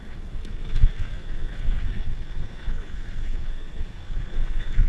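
A mountain bike descending a dirt forest trail at speed, heard as a steady low wind rumble on the microphone with knocks and rattles from the bike over bumps. The loudest thumps come about half a second in and twice near the end.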